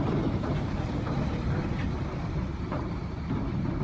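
A heavy diesel dump truck's engine running with a steady low rumble, with a few faint knocks.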